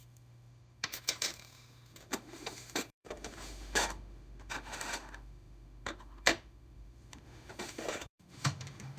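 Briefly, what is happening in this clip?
Keychain hardware and plastic parts being handled: metal key rings and clasps jangling and clinking, and plastic pieces rattling as they are picked out of plastic storage bins and set down on a table, in irregular short clicks and rattles.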